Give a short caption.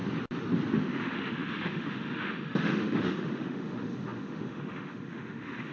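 Airstrike explosion heard from a distance.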